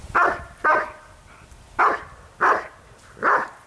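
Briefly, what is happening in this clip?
A leashed dog barking at a man agitating it in protection training: about eight sharp barks, several in quick pairs.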